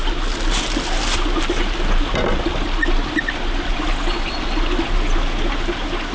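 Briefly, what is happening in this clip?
A stream flowing and trickling steadily over rocks.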